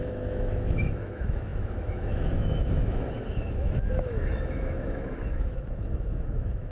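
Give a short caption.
Riders on a spinning thrill ride whooping and screaming in long rising-and-falling cries, over a steady rush of wind on the microphone from the ride's motion.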